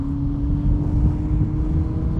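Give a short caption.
Yamaha Fazer 1000's inline-four engine pulling steadily under throttle, its pitch rising slowly as the bike gains speed, with wind noise on the microphone.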